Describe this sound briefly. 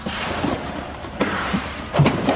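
Pineapples being handled and set down into cardboard boxes.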